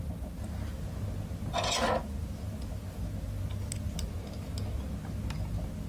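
Small handling noises of a treble hook and thread bobbin holder being worked by hand: a brief rasping scrape about one and a half seconds in, then a few light ticks, over a low steady hum.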